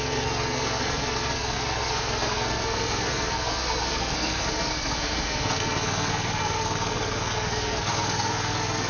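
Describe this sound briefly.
Yamaha MT-07's 689 cc parallel-twin engine running steadily while riding, under a constant rush of wind and road noise.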